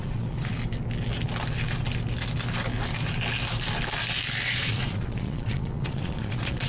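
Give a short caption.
Plastic wrapper of a Topps baseball card pack crinkling as it is handled.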